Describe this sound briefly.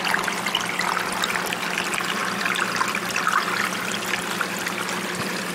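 Indoor stone fountain.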